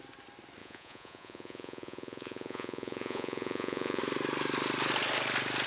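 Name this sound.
engine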